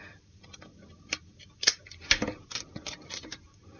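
Scattered light clicks and taps of paper and a roll of adhesive tape being handled on a craft mat, irregular, with the sharpest click a little under two seconds in.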